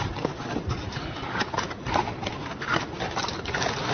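Cardboard knife box being opened by hand: a sharp snap as the sealed end flap is pulled loose, then faint scrapes and rustles of cardboard, with a louder rustle near the end.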